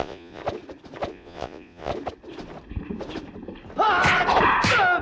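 A rapid, irregular string of nunchaku swishes as the weapon is whirled, about three or four a second. About four seconds in, several men shout loudly as they charge.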